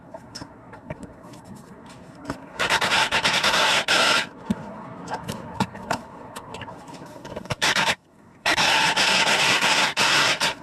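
Electric hand blender with a chopper attachment, run in two short pulses of a few seconds each to grind crumbly flour-and-butter dough into fine nut-like crumbs. Between the pulses a metal spoon scrapes and scoops crumbs in a ceramic bowl.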